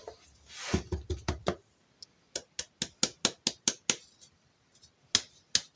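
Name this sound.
blender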